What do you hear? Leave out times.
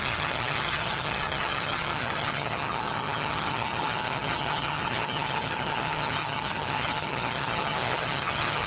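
2006 International truck's diesel engine idling steadily.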